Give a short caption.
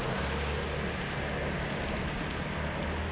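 Motorcycle riding in traffic, recorded by a camera mounted on the bike: a steady low engine hum under a constant rush of wind and road noise.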